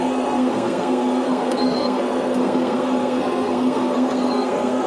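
Two short high beeps, about two and a half seconds apart, from a handheld thermometer taking temperature readings on an overheated amplifier power cable. Under them runs a steady electrical hum with a low held tone.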